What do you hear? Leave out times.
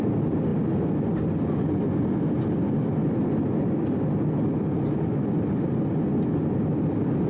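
Airbus A350-900 cabin noise while taxiing: a steady low rumble of its Rolls-Royce Trent XWB engines at low thrust and the airframe rolling, heard from inside at a window seat, with a faint steady high whine above it.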